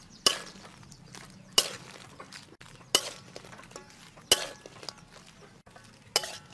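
Metal ladle clinking as cooked shrimp are scooped from a wok onto a plate: five sharp knocks, a little over a second apart.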